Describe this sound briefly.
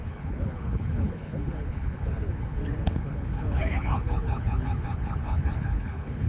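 Wind rumbling on the microphone.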